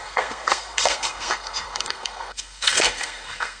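Scattered light clicks, taps and rustles of handling, with a faint steady low hum underneath.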